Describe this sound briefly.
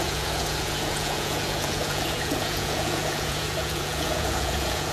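Steady running and trickling water from an aquarium's filtration, with a low steady hum underneath.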